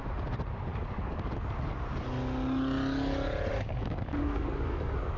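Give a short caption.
Loud car engines and exhausts revving and accelerating past on the road, the engine note climbing in pitch several times.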